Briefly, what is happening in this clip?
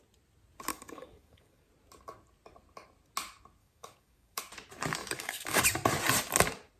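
Hands handling card packing pieces and clear plastic sheets: scattered taps and rustles.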